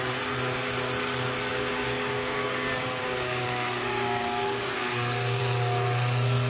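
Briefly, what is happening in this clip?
Loud electric angle grinder running steadily with a purple abrasive scrubber pad, stripping paint off the sheet-metal door skin.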